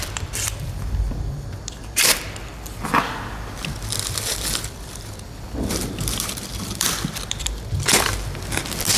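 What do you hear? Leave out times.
Crisp crunching and tearing of food being prepared by hand, with scattered sharp clicks and knocks.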